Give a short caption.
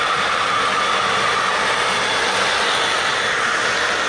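HO scale model train running past, led by BNSF diesel locomotive models: a steady whir of the locomotive motors and wheels rolling on the rails, with a few faint clicks.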